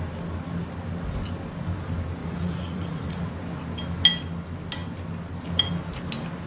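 Ceramic plate clinking as fingers scoop rice and fish from it: about half a dozen sharp, ringing clinks in the second half, the first the loudest, over a low steady hum.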